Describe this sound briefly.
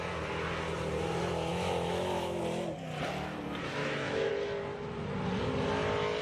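Several offroad race trucks racing on a dirt track, their engines running hard, the pitch repeatedly rising and dropping with throttle and gear changes as they pass and pull away.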